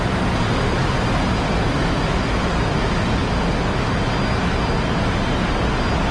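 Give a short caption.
Steady, loud din of a ship's engine room: diesel engines, pumps and other machinery running together, with a low hum underneath and a faint high whine.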